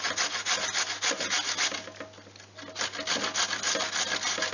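Peeled raw potatoes being grated by hand on a metal grater into a stainless steel pan: quick rasping strokes, about five a second, with a short pause about two seconds in.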